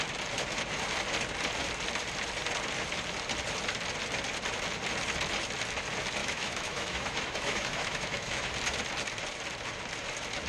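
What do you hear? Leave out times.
Heavy rain drumming on a truck cab's windscreen and roof while the truck drives on a wet road, with engine and tyre noise underneath.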